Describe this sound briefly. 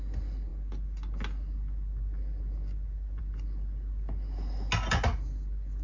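Small handling sounds at a soldering bench: faint ticks and rustles while transistor leads are tinned with a soldering iron.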